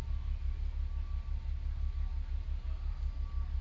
Keelung, Taiwan - Bisha Fishing Harbor
Fishing boats, Traveling through, Sony PCM D50 + Soundman OKM II
基隆市 (Keelung City), 中華民國, June 2012